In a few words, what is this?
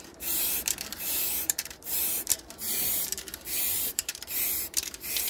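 spray can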